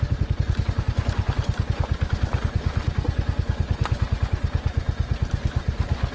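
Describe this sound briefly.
Royal Enfield Hunter 350's single-cylinder engine running steadily under way, its exhaust thumping in a fast, even beat.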